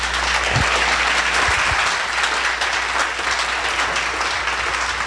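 Audience applauding, a full round of clapping that starts at once and eases off a little near the end.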